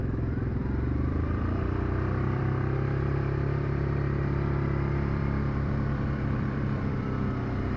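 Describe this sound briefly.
Yamaha Grizzly ATV's single-cylinder engine running under way on a rutted dirt trail.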